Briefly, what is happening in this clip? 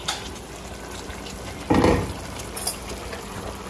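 Masala sauce simmering around a whole lamb leg in a wide uncovered pan: a steady faint bubbling hiss.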